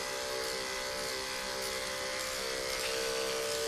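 Electric dog-grooming clippers running with a steady buzzing hum as they shave a dog's belly fur, a little louder near the end.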